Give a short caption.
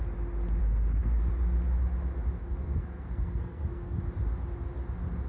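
MBTA commuter rail diesel locomotive approaching slowly, its engine running with a steady low drone and a hum that comes and goes. Wind rumbles on the microphone underneath.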